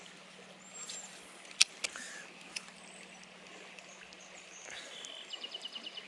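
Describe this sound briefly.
Shallow stream water flowing steadily over a riffle.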